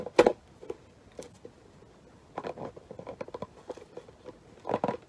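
Hands opening a small package: a sharp click about half a second in, then light scattered rustling and tapping of the packaging.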